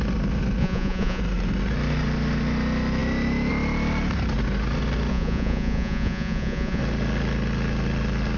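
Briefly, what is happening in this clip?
Motorcycle engine running steadily while riding.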